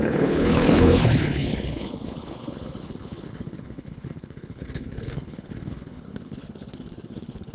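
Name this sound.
go-kart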